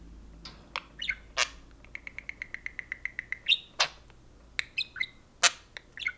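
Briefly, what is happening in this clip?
Budgerigars chirping and chattering: many sharp chirps mixed with quick runs of rapid repeated notes.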